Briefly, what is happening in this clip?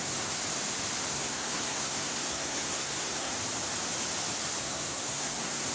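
Whitewater rapids and a small waterfall rushing over rock slabs and boulders: a steady, loud, dense hiss of falling water, shifting slightly in tone a few times.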